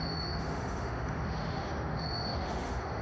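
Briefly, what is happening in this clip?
Night insects calling outdoors: a steady, high pulsing trill.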